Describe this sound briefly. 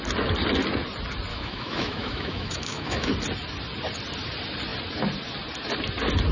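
A guinea pig biting and chewing a slice of fresh tomato, wet munching in irregular bursts with small clicks between them.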